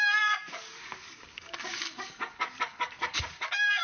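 A chicken clucking in two short calls, one at the start and one about three and a half seconds in. Between and after them come a few sharp knocks of a pestle against a metal mortar as leaves are pounded.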